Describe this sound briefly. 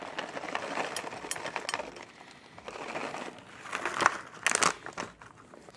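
Shelled pistachios poured from a plastic bag into a bowl of granola cereal.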